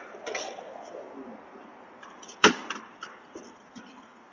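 A single sharp smack about two and a half seconds in, heard through a security camera's thin-sounding microphone, with faint indistinct voice sounds in the first second.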